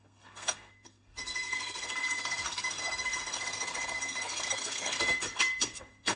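Hard candy rope being chopped rapidly with a hand blade: after one click, a fast run of small clicks and taps starts about a second in as pieces drop onto the pile of candy. A steady high whine runs underneath, and it all cuts off sharply near the end.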